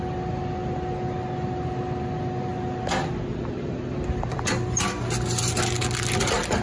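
Automatic Products Studio 2D vending machine vending: the spiral motor hums steadily for about three seconds and stops with a thud as the item drops. It is followed by sharp clunks and rattling at the delivery bin as the item is taken out, loudest near the end.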